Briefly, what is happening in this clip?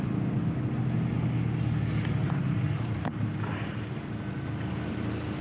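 Steady running hum of a car's engine heard inside the cabin, with one constant low tone held throughout and a few faint clicks later on.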